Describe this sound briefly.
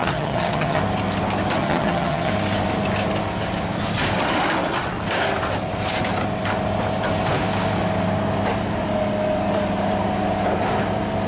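Tracked excavator with a demolition grapple, its engine running steadily while the grapple tears into the building.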